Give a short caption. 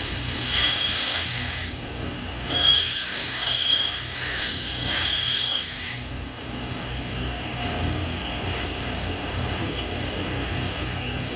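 Table saw running.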